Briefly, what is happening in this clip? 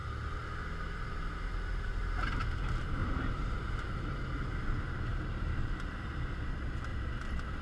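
Cockpit noise of a light single-engine propeller plane: the engine at low idle power with airflow noise through landing and rollout.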